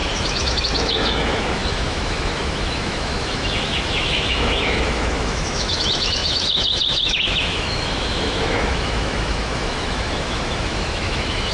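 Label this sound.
songbird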